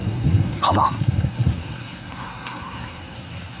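Steady rain-like hiss with a low rumble under it in the first second and a half, and a man's brief spoken question about a second in.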